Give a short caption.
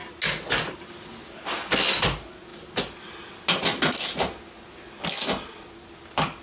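Hand ratchet wrench clicking in short bursts as screws through a steel TV wall-mount bracket are tightened. Metal clinks from the socket and bracket come between the bursts.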